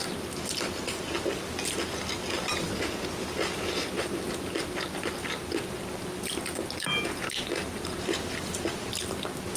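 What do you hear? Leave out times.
A person chewing a mouthful of rice noodles close to the microphone, with many small mouth clicks and a few sharper clicks.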